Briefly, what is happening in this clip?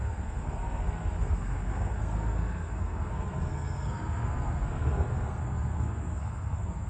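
Evening outdoor ambience: insects keep up a steady high drone, and a bird gives a few short falling calls, over a low rumble.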